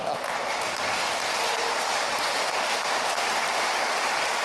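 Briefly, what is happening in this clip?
Audience applauding.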